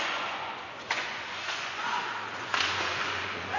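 Sharp knocks from game play, about five in four seconds, each ringing briefly as in a large hall, over a steady background haze.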